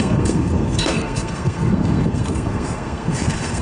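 Wind buffeting an outdoor camcorder microphone, a fluctuating low rumble, with scattered small clicks and knocks and one sharper clink with a brief ring about a second in.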